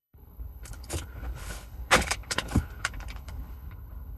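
A few quiet, scattered clicks and clinks with a short rustle: hands handling an 18650 battery pack in its plastic cell holders and its wiring while fitting it back into its wall bracket.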